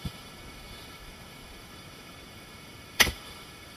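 Sharp, cracking impacts spaced a few seconds apart: one at the start with a duller thump just after it, and a louder one about three seconds in, over a steady hiss.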